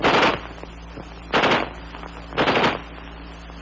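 Three short bursts of gunfire from an XM16E1 (M16) 5.56 mm rifle, each a few rapid rounds lasting about a third of a second, spaced a little over a second apart.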